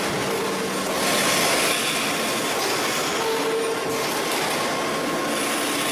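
Large hydraulic forging press and forge-hall machinery running: a steady loud hissing din with short whining tones that come and go every few seconds.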